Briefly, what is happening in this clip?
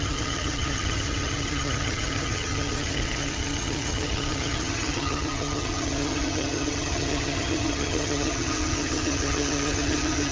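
Volvo V70R's turbocharged five-cylinder engine idling steadily.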